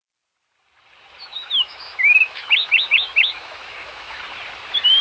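Birds chirping over a faint hiss after about a second and a half of silence: a few short high chirps, a quick run of them, a pause, then a few more near the end.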